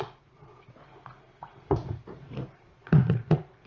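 A whisk knocking and scraping against a saucepan while a thick starch mixture is stirred: one knock just after the start, a couple around the middle, and three quick, louder knocks near the end.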